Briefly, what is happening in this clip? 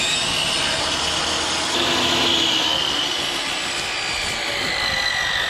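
Portable jobsite table saw running and cutting pine boards, its motor whine dropping in pitch each time a board is fed into the blade and climbing back between cuts.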